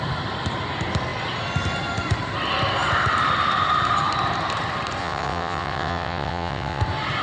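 Volleyball tournament hall din: a steady background of many voices with scattered sharp thumps of volleyballs being hit and bounced on the courts, and the voices swelling louder for a couple of seconds partway through.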